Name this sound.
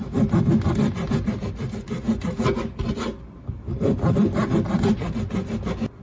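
bread knife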